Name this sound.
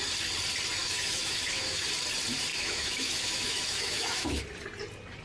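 water tap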